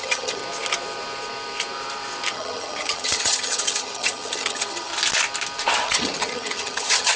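Baseball cards being handled and sorted by hand: scattered light clicks and paper rustles as cards slide against each other, with a few louder rustles a little past the middle.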